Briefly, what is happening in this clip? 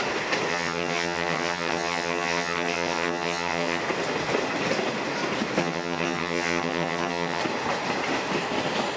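Passenger train riding along the track at speed: a steady rumble of wheels on rails with clickety-clack over the rail joints.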